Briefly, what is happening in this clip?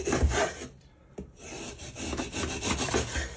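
Serrated knife sawing back and forth through a frozen melon rind filled with ice cream: a rasping scrape of quick strokes, in two bouts with a short pause between them.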